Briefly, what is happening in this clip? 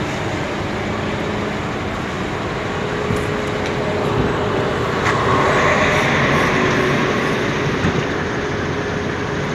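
Steady hum of car engines and traffic.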